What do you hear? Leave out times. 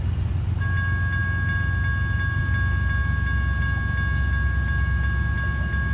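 Railroad crossing warning bell ringing as the crossing lights flash and the gates lower.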